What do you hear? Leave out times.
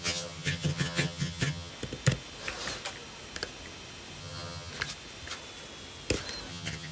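Typing on a computer keyboard.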